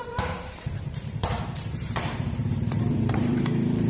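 A motor vehicle's engine drones steadily, growing louder through the second half. A ball bounces sharply on concrete a few times.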